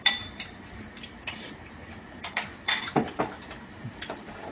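Ceramic Chinese soup spoon clinking and scraping against the sides of a metal pot of soup as it is stirred and scooped for a taste. There are about a dozen sharp, irregular clinks, the loudest a ringing clink just after the start.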